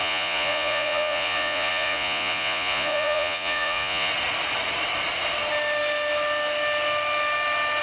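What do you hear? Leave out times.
CNC router spindle whining at a steady high pitch as its carving bit cuts relief into a wooden panel, over a steady rush of cutting noise.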